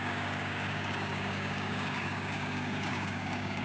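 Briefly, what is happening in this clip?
John Deere tractor engine running steadily while powering a John Deere 214T square baler.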